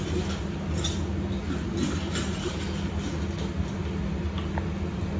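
A puppy eating dry kibble from a stainless steel slow-feeder bowl: irregular clinks and crunches of kibble against the metal, over a steady low hum.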